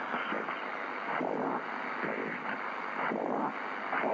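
Radio static: a dense crackling hiss, muffled above the middle range like an AM radio, swelling and dipping unevenly.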